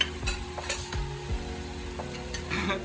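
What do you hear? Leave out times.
Hiroshima-style okonomiyaki sizzling on a steel teppan griddle, with metal spatulas scraping and clicking against the griddle as the pancakes are lifted onto plates.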